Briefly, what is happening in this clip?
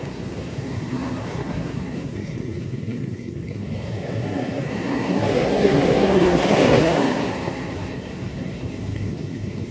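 Ocean surf breaking and washing up a sand beach.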